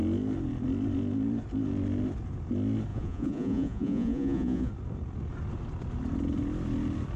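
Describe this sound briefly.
Dirt bike engine heard from on the bike, revving up and down in repeated short bursts of throttle with brief let-offs between them.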